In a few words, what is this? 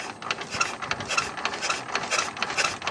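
boat engine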